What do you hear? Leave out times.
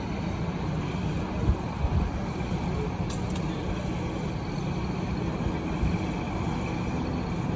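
Steady low outdoor rumble and hiss.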